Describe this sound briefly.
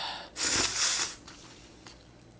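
A person slurping instant ramyeon noodles and broth from a small bowl: several loud slurps.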